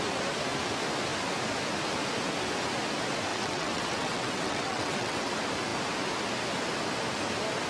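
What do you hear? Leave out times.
Loud, steady rush of the Probiy waterfall and the Prut river's rapids, water pouring over rock ledges.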